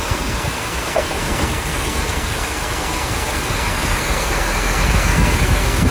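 Diesel engine of a tractor-trailer truck running as it drives slowly past, the low rumble growing louder over the last couple of seconds, with a couple of low thumps near the end.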